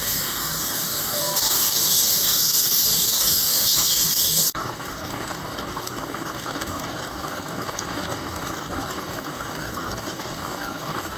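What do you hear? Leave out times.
Water running and splashing: water poured from a cup into a pan of cooked ground chicken and onions, a steady rush.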